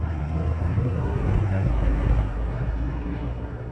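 Steady low rumble of a bus on the move, with engine and road noise heard from on board.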